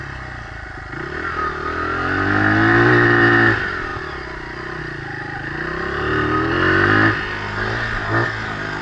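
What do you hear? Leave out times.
Dirt bike engine being ridden, its revs rising and falling over and over, with several louder pulls of throttle between lower-rev stretches.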